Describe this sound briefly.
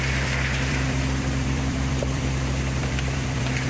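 Hyundai 17Z mini excavator's diesel engine running steadily under hydraulic load while it digs and swings sand.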